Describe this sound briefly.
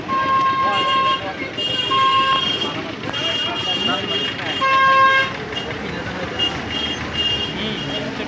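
Busy market crowd chatter.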